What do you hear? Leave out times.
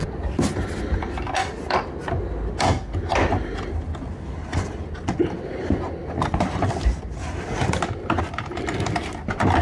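Irregular clicks and knocks from an in-ceiling speaker with a perforated grille and its cardboard box being handled.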